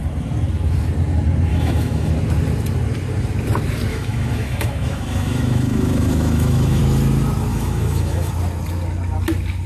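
A steady low rumble of background noise, with a few sharp knocks of a knife against a wooden cutting board as tuna loins are sliced. The loudest knock comes near the end.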